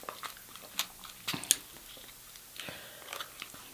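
Kitchen scissors snipping through the shell of a king crab leg: a handful of quiet, scattered snips and cracks.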